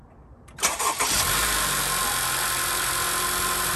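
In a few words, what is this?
car engine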